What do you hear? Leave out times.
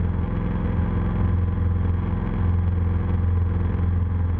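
Cessna F150L's four-cylinder Continental O-200 engine and propeller running steadily in flight, a constant low drone with no change in pitch.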